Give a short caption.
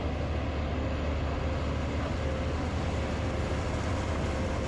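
Crawler bulldozer's diesel engine running steadily under load as it pushes soil, a heavy low rumble with a steady mid-pitched engine note.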